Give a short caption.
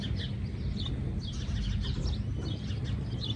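Many small birds chirping, a dense, unbroken stream of short high calls, over a low steady rumble.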